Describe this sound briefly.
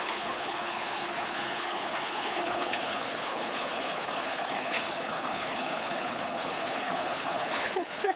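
Hooded bonnet hair dryer running with a steady whir and a faint hum.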